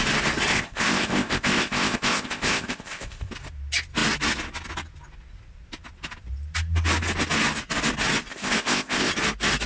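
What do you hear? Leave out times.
Hands rummaging through loose Lego bricks in a plastic storage tub.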